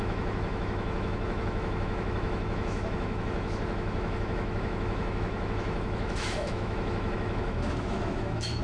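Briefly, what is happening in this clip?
Cummins ISL-G straight-six natural-gas engine and drivetrain of a 2018 Nova Bus LFS, heard inside the passenger cabin near the rear, running steadily as the bus rides along.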